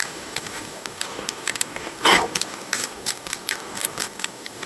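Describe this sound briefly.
Snow being scraped off a roof and packed by hand into a small metal pot with a wire handle: irregular crunching and scraping with many sharp clicks.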